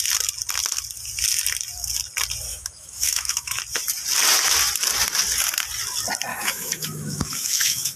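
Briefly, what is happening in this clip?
Dry grass and dead banana leaves rustling and crackling as people push through the brush on foot, with irregular crunches.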